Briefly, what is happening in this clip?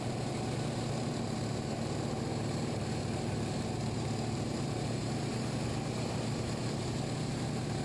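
Honda Rancher ATV engine running steadily at trail speed under the rider.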